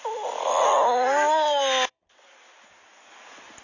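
A toddler's whimpering cry, its pitch wavering up and down, for about two seconds; then it cuts off abruptly, leaving faint room hiss.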